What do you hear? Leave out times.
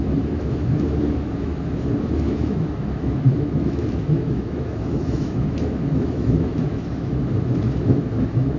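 Steady low rumble of a Siemens Nexas electric train running along the track, heard from inside the carriage.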